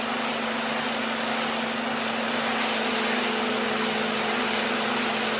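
Pressure washer running: the steady hiss of the high-pressure water jet spraying a car's body, with a steady low hum underneath.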